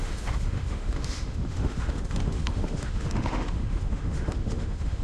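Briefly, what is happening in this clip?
Mountain bike rolling down a loose gravel and rock trail: tyres crunching over stones and the bike clattering and rattling in quick irregular knocks, over a steady low rumble of wind on the microphone.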